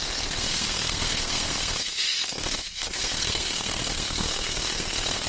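Makita TW001G 40V max XGT cordless impact wrench hammering on a wheel nut: a fast, continuous stream of impact blows, easing twice briefly a little before halfway.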